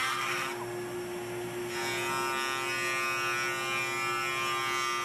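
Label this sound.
CNC router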